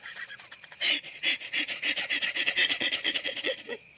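A man's stifled, breathy laughter: quick panting gasps, about four or five a second, that start about a second in and cut off abruptly.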